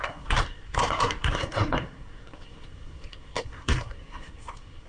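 Clicks and knocks of a robot vacuum cleaner's hard plastic body being handled and turned over on a wooden desk: a quick run of sharp taps in the first half, then a few scattered ones.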